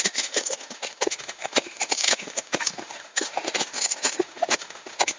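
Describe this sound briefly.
Taped cardboard and plastic wrapping being torn and pulled apart by hand: a dense, irregular run of rips, crackles and rustles.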